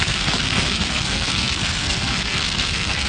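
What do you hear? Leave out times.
Steady rush of wind and road noise on a motorcycle-mounted camera at highway speed: an even hiss with a low rumble underneath.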